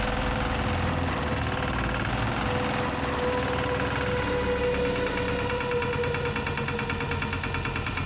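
Walk-behind two-wheel tractor with a rotary tiller, its small engine running steadily with a constant whine.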